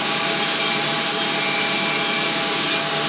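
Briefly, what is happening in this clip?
Gas torch hissing as its flame plays on the steel blade.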